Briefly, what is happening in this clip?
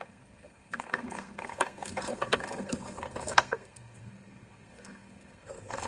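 Victorinox Swiss Army knife tools being worked by hand.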